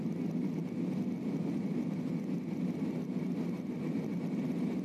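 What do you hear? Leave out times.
Steady drone of a jet airliner's engines and rushing air, heard inside the passenger cabin.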